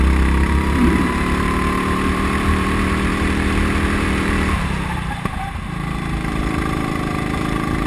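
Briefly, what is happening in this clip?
Go-kart engine heard from onboard under throttle.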